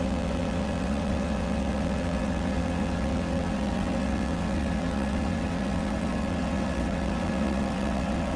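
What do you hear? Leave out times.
Polaris General XP 1000's 999 cc parallel-twin engine running steadily.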